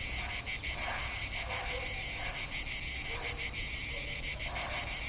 Bosco, Perugia, Italien - relais s. clemente
relais s. clemente